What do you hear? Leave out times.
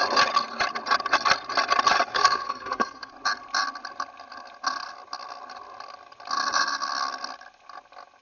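Muffled rush of water with rattling scrapes, heard from inside the housing of an underwater fishing camera clipped to the line, swelling and easing in waves as the hooked tope tows it.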